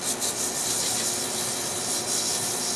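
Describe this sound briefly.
Small bench-mounted drum sander running with a steady motor hum, its spinning sanding drum hissing against wood in four long passes with short breaks between them, as a tight inside corner of an intarsia piece is rounded over.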